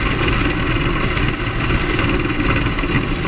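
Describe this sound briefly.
Brushless electric motor and drivetrain of a Team Associated SC10 short course RC truck whining steadily as it drives, over a dense rumble of tyres on gravel and pavement, picked up by a camera mounted on the truck.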